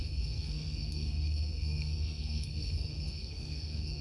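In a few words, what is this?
insects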